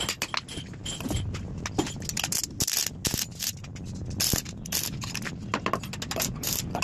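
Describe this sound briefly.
Irregular sharp metallic knocks and clinks, some ringing briefly: a small hammer striking a sledgehammer's steel head to seat it on a square steel tube handle, with metal parts knocked and handled on a concrete floor.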